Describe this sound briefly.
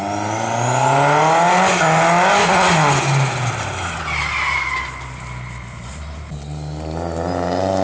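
Turbocharged 2.4-litre four-cylinder Cosworth YB engine of a Ford Escort MK2 rally car accelerating hard, its note climbing and dropping sharply with quick gear shifts.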